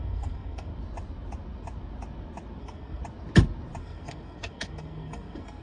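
Honda Vezel e:HEV turn-signal indicator ticking evenly, about three clicks a second, inside the cabin over a low road rumble. A single sharper knock stands out about three and a half seconds in.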